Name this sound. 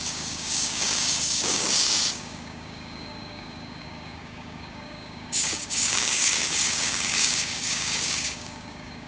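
spray can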